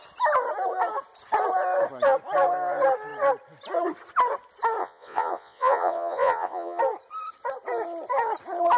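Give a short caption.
Several dogs, a black-and-tan coonhound among them, barking treed at the foot of a tree.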